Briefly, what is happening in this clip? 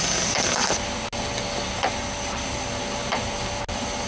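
Footsteps on a hard surface.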